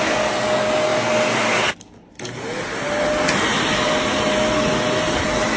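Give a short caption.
Upright vacuum cleaner running steadily on carpet.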